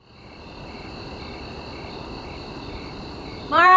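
Crickets chirping steadily and faintly after about half a second of silence. Near the end a loud, single pitched call cuts across them.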